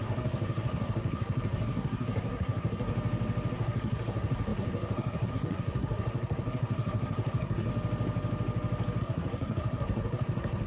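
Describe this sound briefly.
Small boat's engine running steadily under way, an even hum with a steady whine over a low rumble.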